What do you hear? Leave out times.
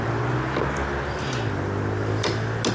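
Hammer tapping a pin into a Minn Kota GPS trolling motor's turning housing: a few scattered taps.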